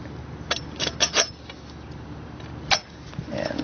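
Aluminium tube leg frame of a camping cot being unfolded and handled: three sharp metallic clicks in the first second and a half, then a single louder click near three seconds.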